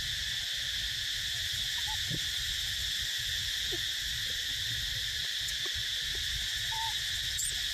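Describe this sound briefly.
Steady high-pitched insect chorus, a continuous shrill buzzing drone.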